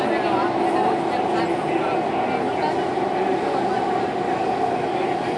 Jor Bagh station, Civil Colony, BK Dutt Colony, New Delhi, Delhi, India - 11 Jor Bagh metro station
Announcements recordings in a metro car at Jor Bagh station.
Zoom H2n + Soundman OKM